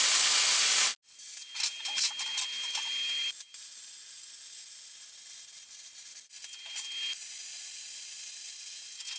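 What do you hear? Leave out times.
Plasma cutter cutting quarter-inch steel plate.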